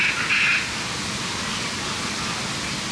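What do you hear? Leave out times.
Macaw squawking.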